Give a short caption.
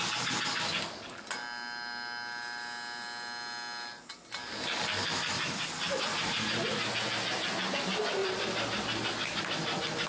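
A.C. Gilbert toy steam train running with its rapid, even puffing chug.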